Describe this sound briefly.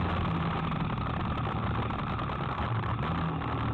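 Kymco Quannon 125cc motorcycle's single-cylinder four-stroke engine running on the road, heard from the bike with wind and road noise.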